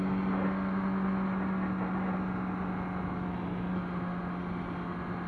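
Kawasaki ZX-6R inline-four engine droning at a steady motorway cruise, over a steady rush of wind and road noise. The sound eases off slightly toward the end.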